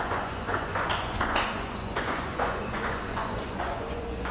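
Table tennis rally: the ball clicking sharply off the bats and the table in quick alternation, about three hits a second. There are a couple of short high squeaks in the middle.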